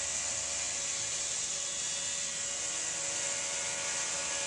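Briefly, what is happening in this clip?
CNC stone router spindle running a diamond profiling wheel at 5,000 RPM along a countertop edge under water coolant. It makes a steady whine of several held tones over a loud hiss of grinding and spray. The spindle is barely loaded, as on a light-cutting profiling pass.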